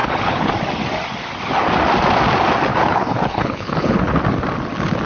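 Wind buffeting the phone's microphone during a ride along a road, a rough rumbling rush that swells louder about two seconds in, then eases.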